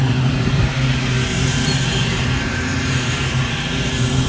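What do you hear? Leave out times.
A machine running steadily nearby: a low, even hum with a few pitched tones that never changes.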